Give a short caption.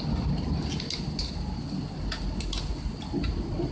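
A cat biting and batting a small plastic cat-teaser toy.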